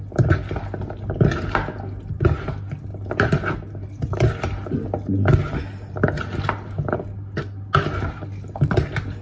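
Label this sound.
mixing bowl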